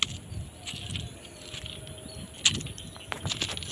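Footsteps on railway track ballast gravel: irregular low crunches with a few sharper clicks.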